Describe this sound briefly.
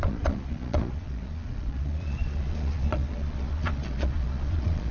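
Meat cleaver chopping a roast duck on a wooden chopping block.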